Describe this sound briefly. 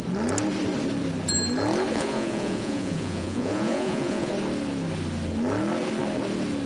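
Car engine revving again and again.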